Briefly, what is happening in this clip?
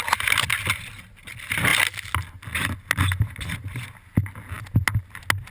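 Crunching and swishing of a person moving through deep powder snow, with scattered sharp knocks and bumps close by; no engine is running.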